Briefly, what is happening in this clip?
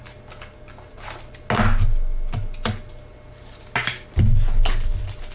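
Scattered handling noise.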